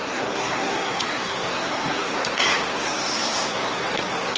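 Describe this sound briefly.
A river stream running steadily over rocks, with scattered sharp clicks from cooked river shellfish shells being handled and eaten by hand.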